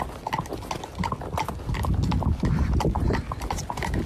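Horses' hooves clip-clopping at a walk on a tarmac road, about three sharp knocks a second in an uneven rhythm, over a low rumble.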